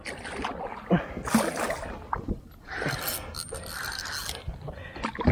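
Spinning reel and rod being worked against a heavy hooked fish just after a strike on a trolled lure, giving irregular mechanical bursts.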